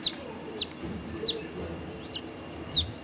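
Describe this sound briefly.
Baby chicks peeping.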